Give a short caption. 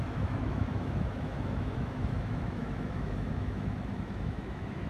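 Kubota mini excavators' diesel engines running steadily, a low hum under continuous construction-site noise.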